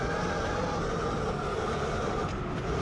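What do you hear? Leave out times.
Whine of an electric enduro bike's MG160A 12 kW hub-less drive motor, its pitch rising and falling with the throttle, over a steady low rumble.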